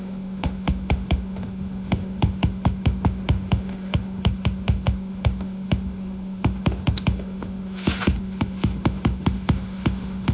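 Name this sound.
stylus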